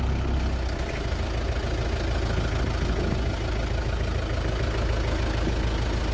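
Tractor diesel engine running steadily as the tractor moves off, heard from inside the cab: an even low drone.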